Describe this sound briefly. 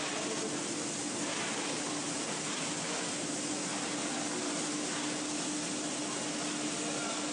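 Silicon steel slitting line running: a steady mechanical whir with a steady hum as the steel strip feeds through the rotary slitter knives and on toward the recoiler.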